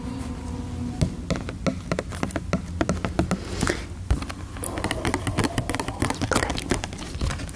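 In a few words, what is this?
fingernail tapping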